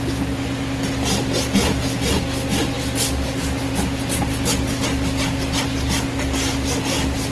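Farrier's hoof rasp filing a horse's hoof wall on a hoof stand, in quick repeated scraping strokes, about three a second, starting about a second in.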